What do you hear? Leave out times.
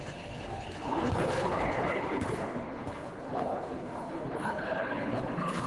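A steady low hum.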